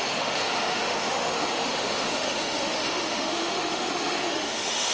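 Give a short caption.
Home-built turbocharger-based GR-7 turbojet engine running steadily, with a high turbine whine over its jet noise.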